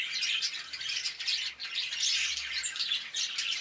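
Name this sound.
cockatiel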